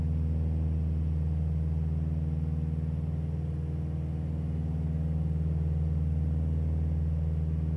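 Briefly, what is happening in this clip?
Light airplane's engine and propeller running steadily, an even low drone heard from inside the cockpit.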